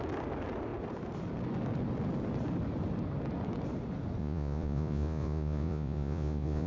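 High-rise tower collapsing in a demolition implosion: a continuous heavy rumble of falling concrete and debris.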